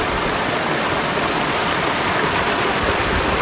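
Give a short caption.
Mountain stream cascading over rocks.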